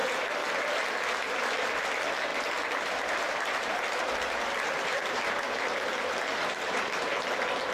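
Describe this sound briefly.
Stadium crowd applauding: a dense, even patter of many hands clapping, with a faint held tone underneath.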